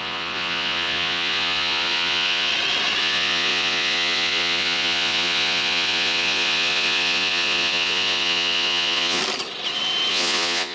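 A small electric motor is bench-tested and spins up with a whine that rises steadily in pitch for about nine seconds. It cuts out briefly, whines steadily again for about a second, then stops. It is spinning slower than it should, which the mechanic puts down to crud inside or an internal short.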